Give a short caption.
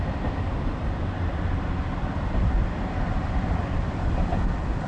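Diesel railcar pulling away down the line, its engine and running gear giving a steady low rumble, with wind buffeting the microphone.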